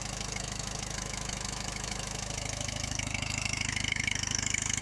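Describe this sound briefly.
1946 Case VAC tractor's four-cylinder engine running steadily while the tractor is driven.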